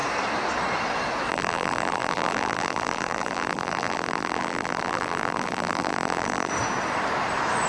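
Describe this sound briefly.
Steady rumble of a slow steam-hauled goods train of open wagons and a brake van rolling away.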